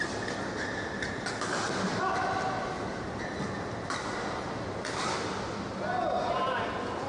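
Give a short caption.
Badminton rally: sharp racket-on-shuttlecock hits at irregular intervals over a steady murmur of voices.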